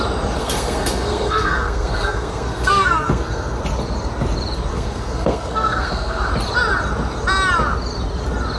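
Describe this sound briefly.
Crows cawing repeatedly in short arched calls.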